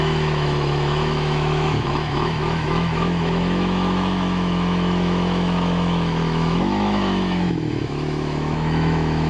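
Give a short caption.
Honda FourTrax ATV's four-stroke engine running under throttle.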